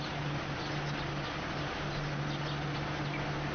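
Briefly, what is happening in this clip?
A low, steady insect-like buzz that breaks off briefly a few times and resumes, with faint short high chirps scattered through it.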